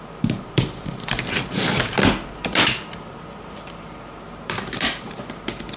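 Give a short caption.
Irregular sharp plastic and acrylic clicks and clacks as an Akko ACR61 stacked-acrylic mechanical keyboard is taken apart by hand, with short pauses between bursts.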